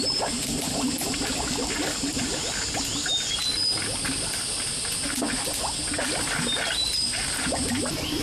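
Steady high insect drone with short bird chirps, over scattered clicks and small splashes from a knife working food in a basin of water.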